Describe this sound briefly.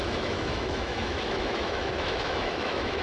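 Russian Railways passenger coaches rolling past, a steady rumble of steel wheels on the rails.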